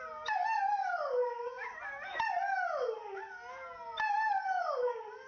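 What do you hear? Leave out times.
Greyhound rooing: a string of about five long howls, each sliding down in pitch, with a sharp click at each break between them.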